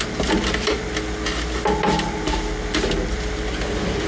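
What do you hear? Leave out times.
Rag rubbing and wiping over a plastic armor piece, wiping off a weathering wash, with irregular taps and knocks as the piece is handled.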